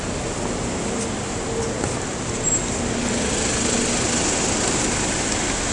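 Motorcycle running at low speed: a steady rush of engine and road noise with a faint, uneven engine hum.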